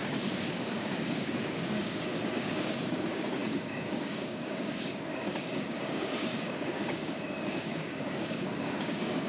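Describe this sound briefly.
Double-stack intermodal well cars of a freight train rolling past: a steady rumble of steel wheels on rail, with irregular clicks and clanks from the wheels and cars.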